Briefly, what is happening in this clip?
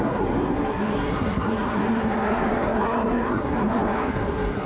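Aircraft flying overhead: a steady rushing rumble of engine noise.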